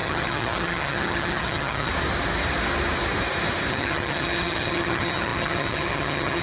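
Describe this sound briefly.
Airliner jet engines running at taxi idle.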